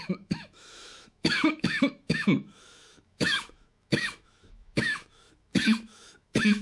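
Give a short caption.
A man exhaling a draw of cannabis vape vapour with a soft breath.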